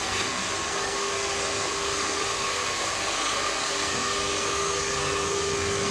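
Hair dryer running steadily: an even rush of air with a constant motor hum.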